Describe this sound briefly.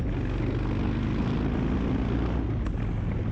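Motorcycle engine running steadily while riding.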